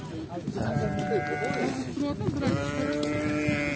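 Sheep bleating: two long calls, each held at a steady pitch for about a second, the second starting just after the first ends.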